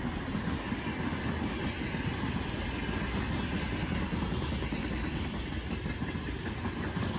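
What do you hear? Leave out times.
Heavy freight train passing close by.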